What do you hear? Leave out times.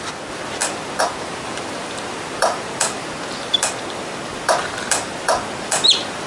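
Hatching chicks peeping now and then, a few short high calls, over many sharp, irregular ticks of beaks pecking through eggshells.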